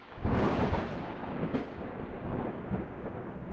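Thunder: a sharp crack at the start, then a long rolling rumble that builds and slowly fades, with another brief crack about one and a half seconds in.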